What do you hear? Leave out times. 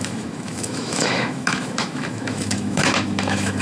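Loose bundle of 3D printer wiring being handled by hand: the cables rustle and crinkle, with scattered light clicks and taps.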